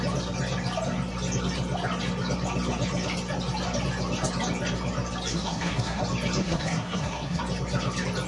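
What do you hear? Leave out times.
Aquarium air bubbles rising and breaking at the water surface from the sponge filter, a steady fizzy trickle and patter of small drips. A steady low hum runs underneath.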